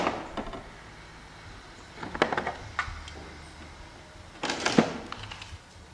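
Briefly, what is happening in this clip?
Knife and pistol being lifted out of a hard plastic carrying case.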